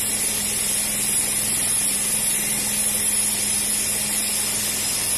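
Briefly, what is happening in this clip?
Military helicopter running on the ground with its main rotor turning: loud, steady engine and rotor noise with a thin high turbine whine over it.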